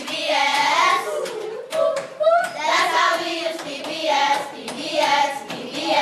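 A group of children singing together in unison, with hand claps.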